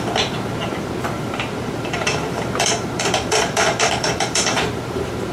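Light clicks and ticks from a ceiling fan light kit's glass bowl and metal finial cap as the cap is screwed back onto the rod under the bowl. The sound is faint, with a quick run of small ticks, about four a second, for a couple of seconds in the middle.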